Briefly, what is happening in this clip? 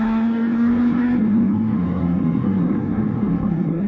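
A field of Street Stock race cars running together, with a steady engine note.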